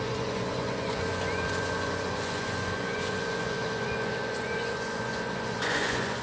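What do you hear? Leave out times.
Concrete boom pump truck running steadily with a constant whine while its hydraulic boom unfolds.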